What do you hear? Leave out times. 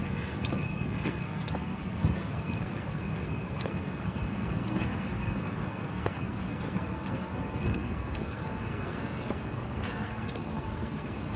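Steady outdoor street ambience: a low, even hum of road traffic, with a faint steady high tone running through it.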